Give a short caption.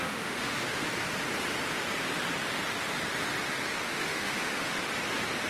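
Ocean surf breaking near the shore: a steady, unbroken rushing noise with only slow, gentle swells in loudness.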